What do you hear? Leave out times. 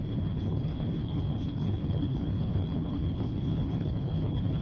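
Cabin noise from a Boeing 777-200ER's Pratt & Whitney PW4090 turbofans at takeoff power just after liftoff and into the climb. It is a loud, steady rumble with a thin, steady high whine above it.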